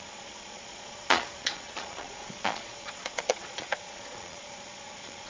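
Kittens scuffling in a plush cat bed: a cluster of short scratches and ticks from about one to four seconds in, over a faint steady hum.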